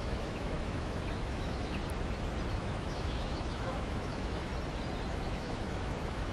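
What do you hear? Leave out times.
Steady low outdoor background hiss, with faint bird chirps now and then.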